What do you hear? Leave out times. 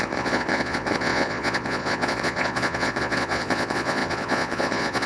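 Wire-feed welder arc crackling steadily as a bead is run on a piece of steel exhaust pipe held in a vise.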